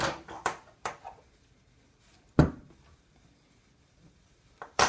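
Slingbow parts being handled on a wooden table: a few light clicks in the first second, then two sharp knocks about two and a half seconds apart as hard parts meet the wood.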